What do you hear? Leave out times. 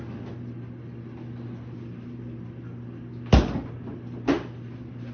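A plastic Tupperware container falling out of a refrigerator and hitting the floor.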